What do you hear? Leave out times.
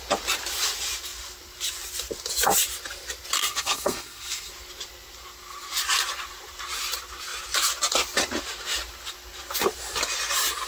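Pages of a large hardcover photobook turned by hand: faint paper rubbing and sliding, with a few sharp page snaps.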